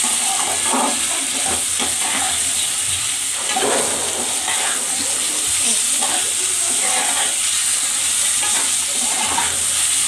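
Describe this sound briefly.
Chunks of half-boiled potato frying in hot mustard oil in a metal kadai, sizzling steadily, while a metal spatula stirs them with irregular scrapes and knocks against the pan.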